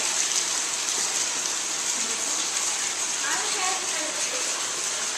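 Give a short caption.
Steady rush of running water from a museum exhibit's water feature, with faint voices underneath.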